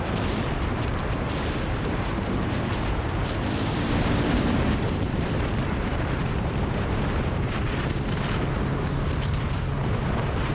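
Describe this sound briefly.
Quad bike engine running while riding, its pitch shifting up and down, heavily overlaid by wind buffeting on a helmet-mounted microphone.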